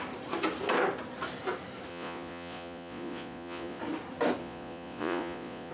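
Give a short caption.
Hard plastic carrying cover of a portable sewing machine being handled, lifted off and set aside.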